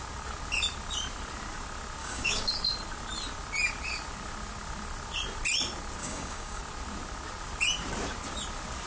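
Small songbirds chirping: brief high calls scattered irregularly, the loudest about six seconds in, over a faint steady low hum.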